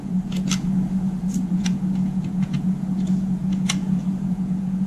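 Small, irregular plastic clicks and taps as a plastic plate is handled and pressed back into place on a cassette deck's tape mechanism, over a steady low hum.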